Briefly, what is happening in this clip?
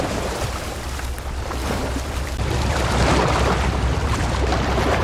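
Ocean surf.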